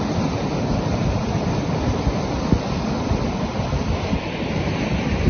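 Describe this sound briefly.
Fast-flowing river pouring over a rocky rapid: a steady, loud rush of white water.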